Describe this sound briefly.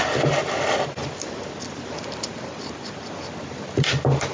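Irregular small metallic clicks, taps and scrapes from handling a steel watch-bracelet repair jig and turning its socket-head screws with an Allen key. A faint steady low hum lies underneath.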